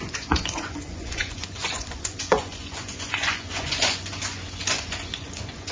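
Battered corn dogs deep-frying in hot oil: a steady hiss with irregular small crackles and pops.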